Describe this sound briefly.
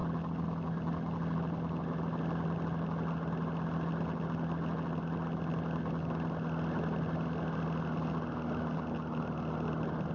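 Motorcycle engine running steadily at road speed, with wind rushing over the microphone.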